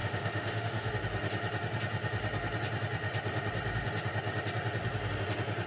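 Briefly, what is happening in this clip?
Electric stand mixer running on low speed, its flat beater creaming butter and sugar in the bowl.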